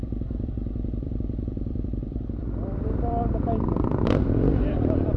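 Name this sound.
motorcycle engine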